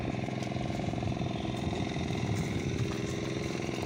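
An engine running steadily at an even speed.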